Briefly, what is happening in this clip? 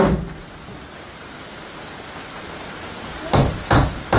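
Hammer blows on the wooden framing.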